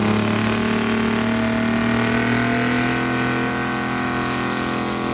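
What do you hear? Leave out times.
Massey Ferguson tractor engine under full load pulling a weight-transfer sled.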